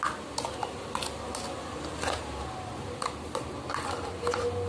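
Metal spoon stirring a wet garlic paste in a thin clear plastic bowl: about a dozen light, irregular clicks and taps of the spoon against the bowl.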